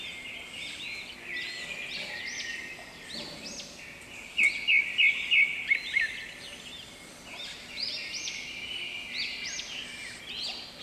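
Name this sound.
bird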